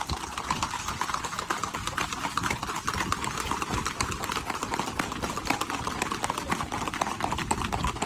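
Several horses' hooves clattering on a paved road in a fast, steady rhythm of many quick beats, as a group of riders moves along at a gait.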